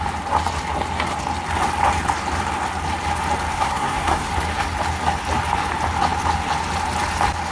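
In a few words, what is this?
frying sauce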